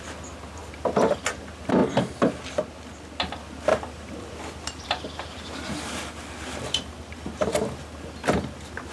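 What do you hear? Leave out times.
Hand tools clinking and knocking on the metal parts of an opened Yamaha YBR 125 engine: irregular sharp metallic clicks with a few short rustles, as nuts on the engine are worked during reassembly.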